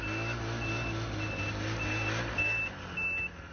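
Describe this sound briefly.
Snowmobile engine running with the reverse engaged.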